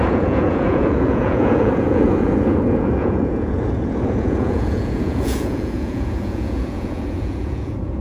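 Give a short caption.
Twin-engine narrowbody jetliner taking off at takeoff thrust.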